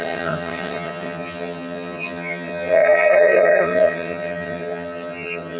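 Competition buzzer sounding once for just under a second, about two and a half seconds in, one flat steady tone over a faint hum and low hall murmur. It is the time signal that stops a judo bout after a hold-down.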